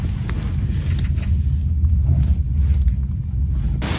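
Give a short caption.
Rustling of a down sleeping bag and tent fabric as a person stirs.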